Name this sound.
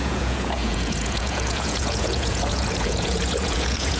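running water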